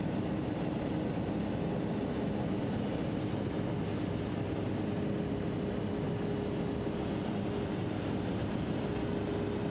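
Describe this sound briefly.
Pilatus Porter's engine and propeller running steadily, heard loud from inside the small plane's cabin on the approach to a glacier snow landing.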